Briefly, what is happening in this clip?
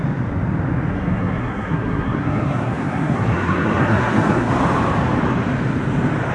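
Steady outdoor background noise.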